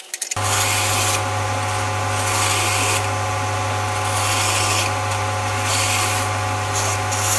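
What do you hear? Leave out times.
Mini lathe single-point cutting a thread in steel: a fast scratchy ticking of the tool in the cut over the faint hum of the lathe running.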